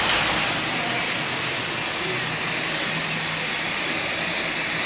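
Steady background noise of a model railway exhibition hall: a constant low hum under an even hiss, with no distinct events.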